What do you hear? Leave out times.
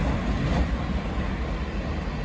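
LNER Azuma high-speed train receding down the line, its running noise fading steadily away.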